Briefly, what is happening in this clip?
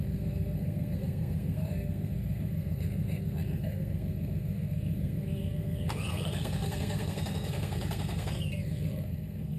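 Jeep CJ engine cranking over on the starter with a steady, even pulsing, not catching.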